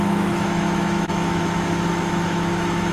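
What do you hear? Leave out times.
Onida Black Beauty convection microwave oven running on high power.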